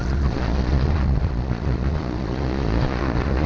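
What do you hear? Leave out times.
Onboard sound of a racing kart's engine at full race pace, its pitch rising and falling as it accelerates and lifts through the corners, with wind buffeting the microphone.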